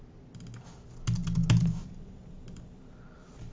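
A few soft computer keyboard keystrokes and clicks in near quiet, with a short low hum halfway through while the clicks are loudest.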